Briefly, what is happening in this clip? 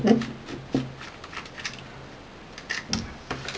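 Irregular small clicks and taps of hand-repair work on a mobile phone: a precision screwdriver working on the plastic frame of a ZTE Skate Pro, the plastic housing being handled, and tiny screws clicking into a plastic cup.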